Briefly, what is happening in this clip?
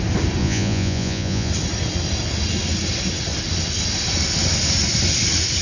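Freight cars of a CSX manifest train rolling past close by.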